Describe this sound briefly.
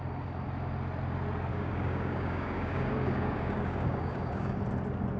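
Police pickup truck engine running steadily close by, a low even hum over outdoor street noise.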